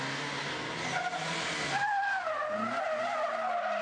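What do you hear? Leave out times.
Historic rally car engines revving hard through hairpin bends, the pitch climbing and dropping again and again with each acceleration, lift and gear change.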